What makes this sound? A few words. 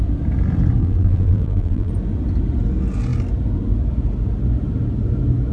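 car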